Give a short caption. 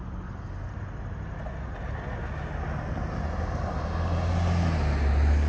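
A car drives over the railroad crossing and past.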